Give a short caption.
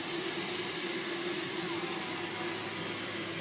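Steam locomotive hissing steadily as it vents steam from low at its cylinders, with a low hum underneath.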